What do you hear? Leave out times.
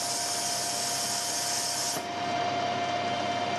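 Metal lathe running with a steady whine while a cutting tool turns down a brass bar, adding a high-pitched cutting hiss.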